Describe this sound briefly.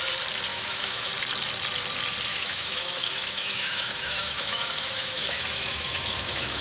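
Chicken wing pieces and pork slices with garlic frying in hot oil in a pan: a steady, high sizzling hiss.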